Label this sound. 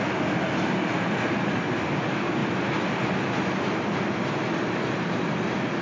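freight train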